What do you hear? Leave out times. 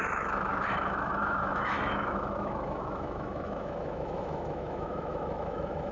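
Tata SFC 407 truck's diesel engine idling steadily, with a few brief clicks over the hum.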